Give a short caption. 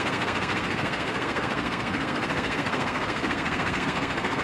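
Crushed rock pouring off a conveyor into the steel hopper of a Finlay 883+ mobile scalping screener and rattling over its vibrating wire-mesh screen deck: a steady, dense clatter of stones on steel with the machinery running underneath.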